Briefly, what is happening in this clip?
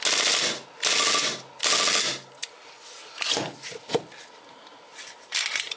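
WE G18C gas-blowback airsoft pistol firing on full auto.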